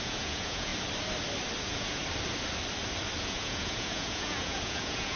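A waterfall plunging into a rock pool: a steady, even rush of falling water.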